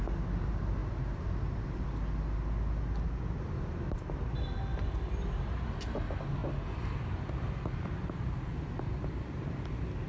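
Steady low vehicle rumble, with a few sharp clicks, the loudest about four seconds in.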